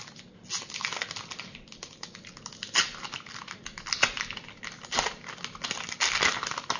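Foil Magic: The Gathering collector booster pack wrapper crinkling and tearing as it is opened by hand, in irregular crackles that stop near the end.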